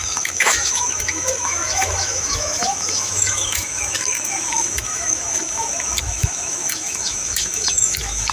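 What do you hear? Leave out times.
Steady high-pitched insect drone.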